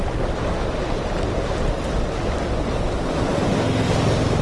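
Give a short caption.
Ocean waves breaking in choppy surf, with steady wind noise on the microphone.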